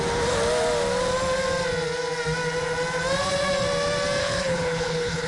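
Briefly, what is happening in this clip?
Electric motor and propeller whine of a small radio-controlled model aircraft, picked up by the action camera riding on it. The pitch wavers up and down as the throttle changes, over a steady low hum and a rush of noise.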